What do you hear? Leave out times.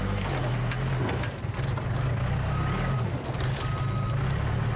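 Old loader backhoe's engine running steadily as the machine is driven, heard from the operator's seat.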